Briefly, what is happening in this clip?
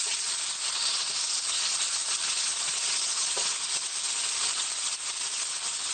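Striploin steak searing on high heat in a cast-iron pan: a steady, loud sizzle of fat and meat juices.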